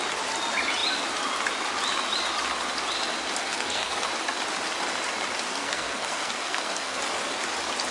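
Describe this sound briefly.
Steady rain falling on forest foliage.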